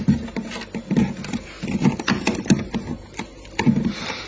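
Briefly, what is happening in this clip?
Thick freezer frost being hacked and scraped.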